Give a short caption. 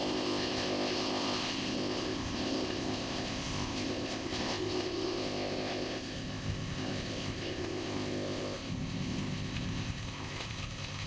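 Dirt bike engine running hard under way, the revs climbing and easing off again and again as the bike is ridden, with a few short lulls.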